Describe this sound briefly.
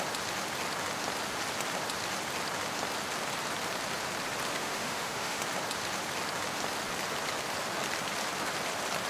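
Steady rain falling and splashing on a wet tiled floor, a dense, even hiss of drops.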